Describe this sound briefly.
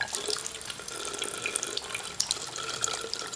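A thin stream of tap water running into a porcelain sink, its steady trickle broken by many small irregular splashes and drips as a cat laps from the stream.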